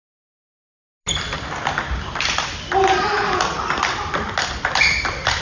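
Dead silence for about two seconds, then a table tennis rally starts: the ball clicks sharply and quickly, again and again, off the paddles and the table.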